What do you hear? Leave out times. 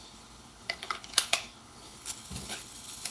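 AA batteries being pushed one by one into the battery compartment of a pistol-grip RC radio transmitter: a string of sharp, irregularly spaced clicks.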